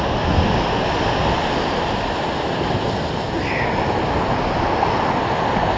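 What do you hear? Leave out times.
Steady rush of ocean surf breaking and washing up a sandy beach, with wind on the microphone.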